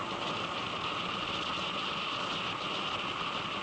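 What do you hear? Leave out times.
Motorcycle engine running steadily while riding at road speed, heard from a bike-mounted camera with a constant rush of wind noise over it.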